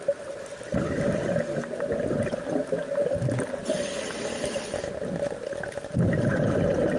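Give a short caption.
Scuba diver breathing through a regulator underwater.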